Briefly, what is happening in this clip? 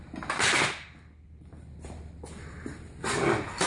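Metal poles and hinges of a NAR Talon 90C folding field litter clanking and clicking as it is unfolded and its hinges are stepped on to lock them. There are separate sharp knocks.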